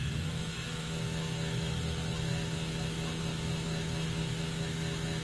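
Electric tattoo machine running with a steady, even hum as its needle fills in lettering on artificial practice skin.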